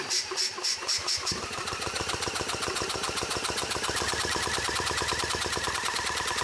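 Grail two-stroke prototype engine being spun over by a DeWalt drill without firing, chuffing air out through its partly opened exhaust valve. The pulses come about six or seven a second at first, then about a second and a half in the drill speeds up and they run together into a fast, steady pulsing.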